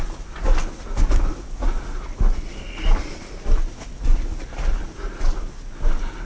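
Irregular thumps and scuffs with a low rumble, several a second at times: footsteps and handling noise on a handheld camera while walking through a mine tunnel.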